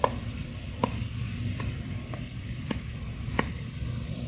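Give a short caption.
Alaskan Malamute gnawing a large rawhide chew.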